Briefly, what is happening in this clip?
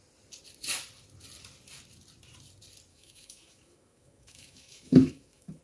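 A kitten's paws scraping and batting against a wall.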